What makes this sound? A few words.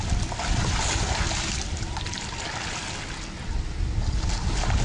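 kayak splashing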